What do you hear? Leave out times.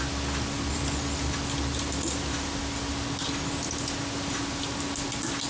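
Light scattered metallic clicks and taps of a small screwdriver backing screws out of a Rolleiflex Automat TLR's metal front plate, with the tiny screws and tool being set down.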